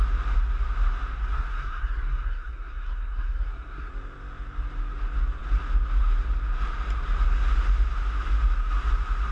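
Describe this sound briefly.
Heavy wind rumble on the action-camera microphone while riding a Piaggio X9 maxi-scooter, with the scooter's engine note underneath.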